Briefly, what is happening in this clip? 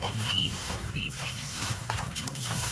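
Wet rice straw rustling and shallow water splashing lightly as straw piles are lifted and pulled apart.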